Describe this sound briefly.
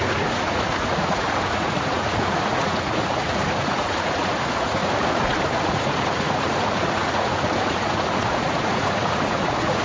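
Spring water gushing steadily from an inlet into a swimming pool, splashing onto the surface.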